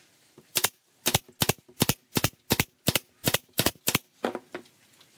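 A nail gun firing about a dozen times in quick succession, roughly three shots a second, driving nails through pine strips into a board panel, followed by a couple of softer knocks.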